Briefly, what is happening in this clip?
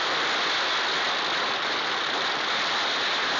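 Ground-level fireworks going off in a continuous, dense crackle that blends into a steady, loud rush, with no single bang standing out.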